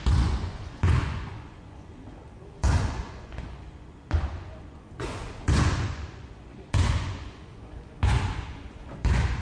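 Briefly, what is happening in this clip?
Basketball bouncing on a hardwood sports-hall floor.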